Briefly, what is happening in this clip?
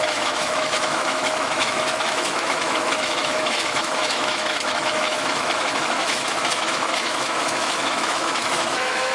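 Small tractor's engine running steadily under load as it pulls a plough through soil.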